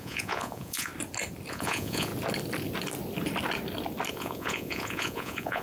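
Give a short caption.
Close-miked eating of a flaky cronut filled with milk cream: bites and chewing with many small, sharp crackles and crunches as the crisp croissant layers break up in the mouth.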